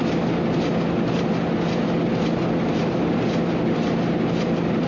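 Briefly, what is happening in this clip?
1932 Burmeister & Wain double-acting two-stroke marine-type diesel engine running steadily: a loud, even, pulsing mechanical clatter over a steady low hum.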